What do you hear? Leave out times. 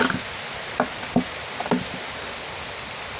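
Steady rain, with several short sharp sounds close by.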